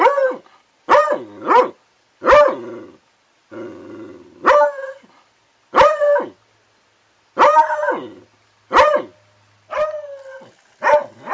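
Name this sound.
dog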